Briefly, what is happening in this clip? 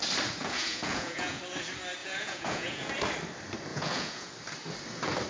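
Skateboards rolling and clacking on wooden ramps and ledges in a large hall, with repeated sharp board impacts from pops, grinds and landings. Underneath runs the steady chatter of a watching crowd.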